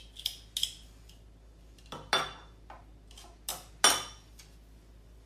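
Metal garlic press and knife clinking as garlic cloves are crushed and the pulp scraped off: about eight sharp metallic clicks at irregular intervals, the loudest near the end.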